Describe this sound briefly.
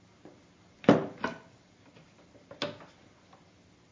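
Scattered clicks and knocks of a circular saw being handled while its cutting depth is set.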